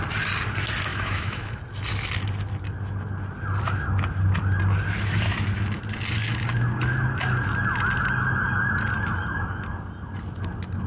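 Loose bird seed rustling and crunching as a peanut-butter-coated pine cone is rolled and pressed into it in an aluminium cake pan. A siren sounds through it, with a rapid rising-and-falling wail clearest in the middle, and things grow quieter near the end.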